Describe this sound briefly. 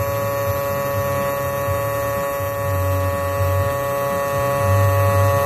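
TIG welding arc on an aluminium intercooler, buzzing steadily with the harsh hum of AC welding current.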